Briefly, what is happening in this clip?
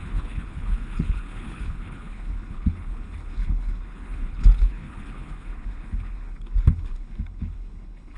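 2011 Specialized Big Hit downhill mountain bike ridden fast over a rocky gravel track, heard through a helmet-mounted GoPro: wind buffeting the microphone, tyres crunching over loose stones, and frequent thuds and rattles as the bike hits rocks.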